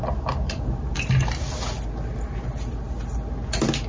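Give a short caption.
Small clicks and taps of a screwdriver driving the screws of the back cover plate on an electric guitar body.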